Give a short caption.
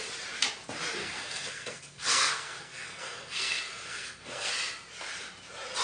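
Heavyweight boxers sparring: repeated sharp exhales through the nose with their punches, with dull glove thuds and shoes scuffing on the mat.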